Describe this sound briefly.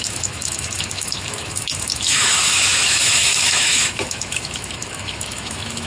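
Light spray from a hose nozzle rinsing salt out of an outboard engine's open powerhead.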